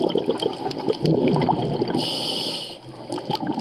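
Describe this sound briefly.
Scuba regulator breathing underwater.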